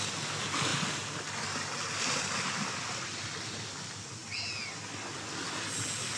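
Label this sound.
ocean waves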